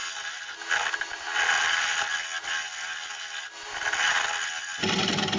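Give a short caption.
Bowl gouge cutting into the inside of a spinning live oak bowl on a wood lathe: a rough scraping hiss that swells and fades with each pass.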